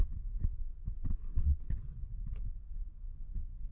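Irregular dull thumps and a few clicks from handling and moving about inside the truck cab, over a steady low hum.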